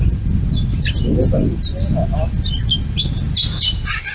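Small birds chirping and twittering in short, scattered calls, busiest near the end, over a steady low rumble.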